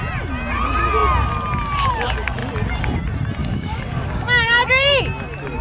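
Sideline spectators at a youth soccer match shouting and calling out to the players, several voices overlapping. There is one long, drawn-out call about a second in, and a loud, high-pitched cry just before the five-second mark.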